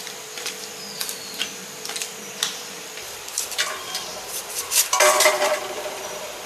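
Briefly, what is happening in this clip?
Light clicks and knocks.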